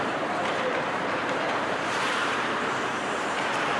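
Ice rink ambience during hockey play: a loud, steady noise with no distinct impacts, from skates on the ice and the arena around them.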